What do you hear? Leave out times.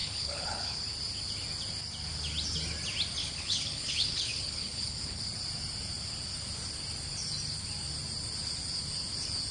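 Forest insects droning steadily at a high pitch.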